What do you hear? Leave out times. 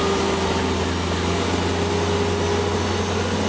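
Diesel engine of a Renault heavy-haul tractor unit running steadily at low speed while it pulls an oversize load.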